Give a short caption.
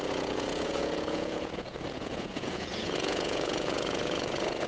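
Go-kart's small engine at speed, heard from on board, its pitch climbing on the straights and dropping each time the throttle is lifted for a corner, several times over.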